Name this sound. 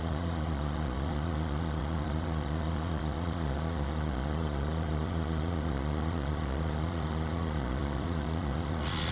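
tractor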